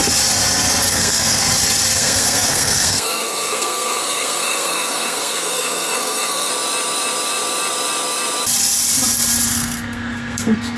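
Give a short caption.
Roasted coffee beans tumbling and clattering inside a turning stainless mesh roaster drum, over a steady hiss with sharp clicks now and then.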